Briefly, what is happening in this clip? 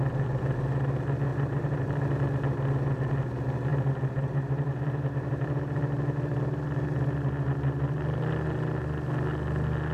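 Quadcopter drone's electric motors and propellers buzzing steadily in flight, heard up close from the camera on board.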